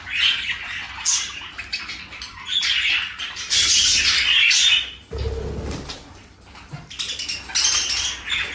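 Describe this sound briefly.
A flock of budgerigars chirping and chattering without pause.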